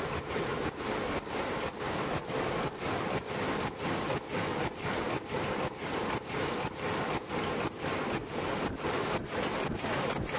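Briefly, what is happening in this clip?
NewTop FW125S paper bowl making machine running.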